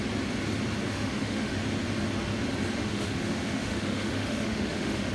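Steady whirring hum of a running fan, with a low drone underneath that holds unchanged throughout.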